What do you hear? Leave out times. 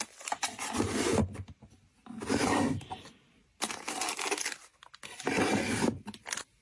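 Small wooden drawers of a tabletop chest slid open and shut over and over, wood scraping on wood, with plastic-packed items rustling as they are handled.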